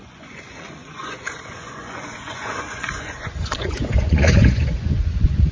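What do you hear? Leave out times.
Shallow river water flowing over gravel, heard from a kayak on the water.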